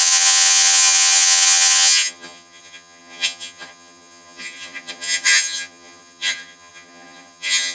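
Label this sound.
power tool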